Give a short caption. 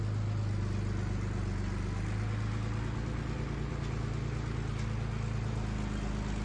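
Komatsu D31P crawler bulldozer's diesel engine working under varying load while pushing dirt and stone.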